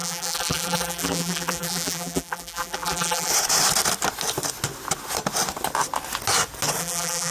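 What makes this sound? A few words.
knocks and scrapes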